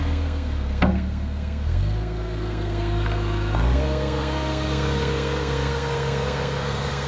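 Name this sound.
skid-steer engine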